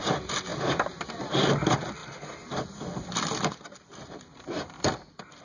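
Plastic upper dashboard panel being pried up: a run of crackles and snaps as its retaining clips let go, with one sharp snap about four and a half seconds in.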